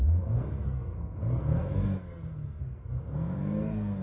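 Car engine revved several times while parked, its pitch rising and falling with each blip of the throttle, the last rev climbing high near the end.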